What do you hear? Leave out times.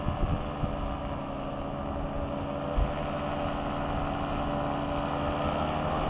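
Powered paraglider quad's engine and propeller running at a steady pitch, growing gradually louder as the trike rolls closer.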